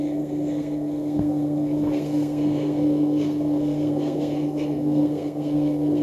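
Steady electrical hum, one unchanging tone with a lower drone beneath it, over faint room noise, with a faint click about a second in.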